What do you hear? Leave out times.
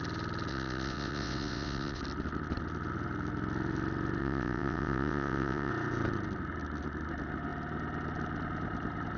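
Ducati Monster 696's air-cooled V-twin engine pulling away and accelerating, its pitch climbing and dropping again at each gear change, several times over.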